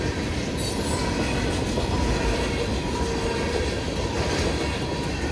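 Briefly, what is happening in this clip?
Freight train cars rolling through a grade crossing, wheels clacking over the rails with a steady squeal from the wheels.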